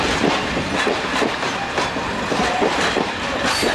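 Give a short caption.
Freight train wagons rolling past: a steady clatter of steel wheels over the rail joints, with many short clicks and knocks throughout.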